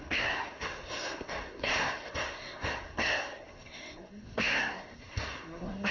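A woman's sharp, breathy exhalations, one with each kettlebell swing, about one every second and a half: hard breathing from the effort of Russian kettlebell swings.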